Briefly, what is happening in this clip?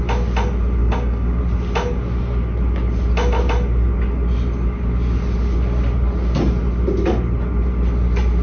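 Classroom room tone: a steady low hum with scattered small clicks and knocks at uneven intervals.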